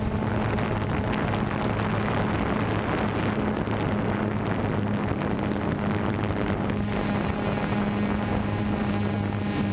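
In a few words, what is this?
drone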